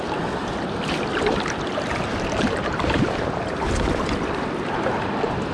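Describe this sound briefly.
Steady rush of the Kenai River's current flowing past, with a few sharp clicks from the rod and reel being handled.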